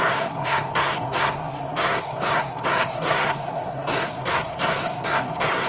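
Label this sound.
airbrush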